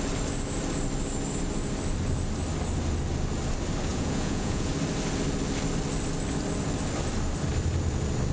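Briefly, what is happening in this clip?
Heavy truck's diesel engine running steadily under load, heard from inside the cab, over tyre noise on a wet road.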